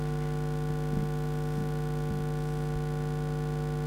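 Steady electrical hum from a public-address system, a low buzzing tone with a stack of overtones above it, with a few faint soft knocks.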